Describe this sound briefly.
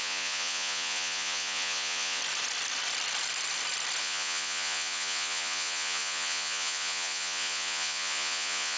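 A homemade magnet generator machine running fast: a bread-mixer motor drives plastic gears and a row of rocking arms that trip magnets, making a steady, dense mechanical clatter.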